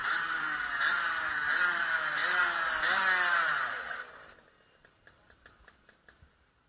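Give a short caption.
Two-stroke kart engines running and being revved over and over, their rising whines overlapping with sharp blips of throttle.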